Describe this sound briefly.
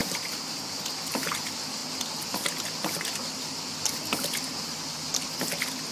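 Waste valve of a DIY hydraulic ram pump, a brass check valve, being worked by hand to restart the stalled pump. It clacks shut in irregular sharp clicks as water spurts from it, over a steady high hiss.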